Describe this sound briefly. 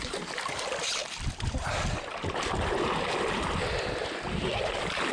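Stream water splashing and sloshing close to the microphone as a trout is brought into a landing net, with wind buffeting the microphone in low rumbles.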